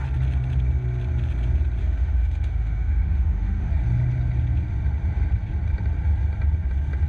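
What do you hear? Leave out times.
MG KY Special racing car's engine running hard under way, its revs climbing again and again as it accelerates.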